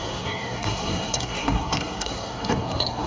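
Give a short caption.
Handling and movement noises: scattered light clinks and knocks.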